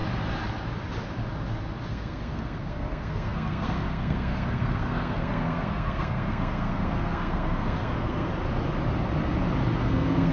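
Steady road-traffic noise with the low hum of passing engines, louder near the start and again near the end, with a few faint clicks.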